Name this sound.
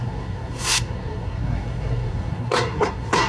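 glass dome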